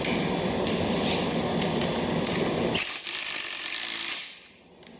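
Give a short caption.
Cordless power driver running in bolts on a power-seat frame in two short runs.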